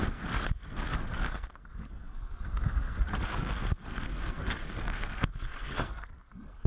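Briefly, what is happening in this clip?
Whitewater of a big rapid rushing and splashing close on a kayak-mounted camera.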